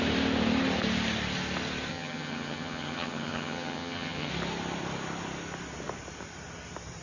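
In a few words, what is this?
vehicle engine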